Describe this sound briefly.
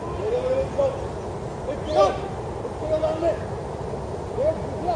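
Distant shouts and calls from football players across the pitch.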